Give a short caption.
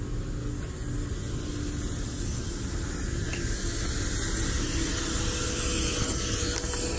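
Steady drone of a machinery engine running, with a constant hum throughout.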